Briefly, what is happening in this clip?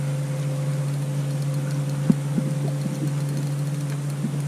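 Steady low hum of the boat's motor, with a few light clicks.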